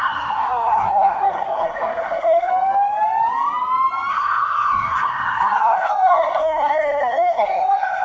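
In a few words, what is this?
siren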